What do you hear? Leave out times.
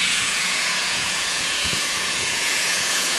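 Embraer ERJ-145 regional jet's twin Rolls-Royce AE 3007 turbofans running at low thrust as it turns to line up on the runway: a steady jet hiss.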